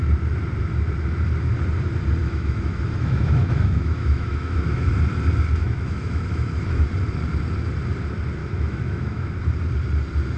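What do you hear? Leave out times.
Dual-sport motorcycle riding at road speed, heard from the rider's position.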